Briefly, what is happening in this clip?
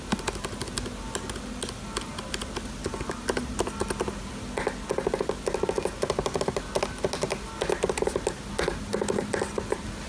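Keys of a 2016 MacBook Pro 13-inch butterfly keyboard pressed one after another.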